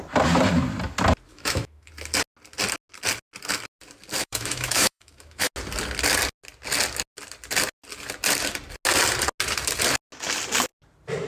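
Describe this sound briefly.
Packaged snacks and drinks being set into clear plastic bins and a woven basket: many quick clicks and taps of cartons and plastic cups against the acrylic, with crinkly rustling of plastic snack bags.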